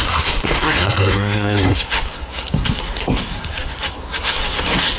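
Cattle mooing: a low, drawn-out call that stops about two seconds in, followed by light rustling in dry fallen leaves.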